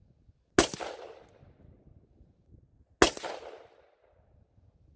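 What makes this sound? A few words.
rifle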